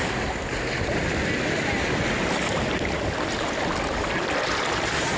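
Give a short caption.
Wind buffeting the microphone over the wash of sea waves.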